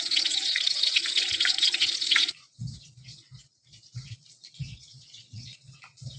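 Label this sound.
frying pan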